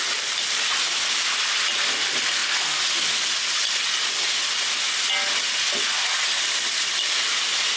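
Beef and soy sauce sizzling in a hot steel wok, a steady hiss, while a metal spatula stirs through it with a few faint scrapes.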